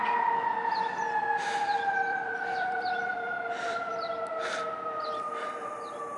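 Fire engine's siren, its pitch falling slowly and steadily, then starting to rise again near the end.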